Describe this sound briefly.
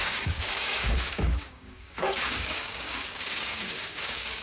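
Rustling and handling of packing material.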